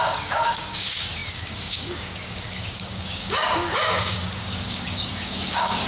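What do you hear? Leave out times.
Dogs play-barking: short barks in quick bursts of several at a time, repeated throughout, over a steady low hum.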